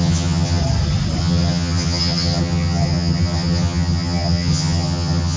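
Outdoor ambience: insects droning steadily at a high pitch over a low steady rumble, with a few faint ticks.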